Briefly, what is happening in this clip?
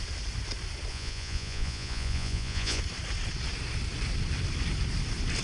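Wind buffeting the microphone.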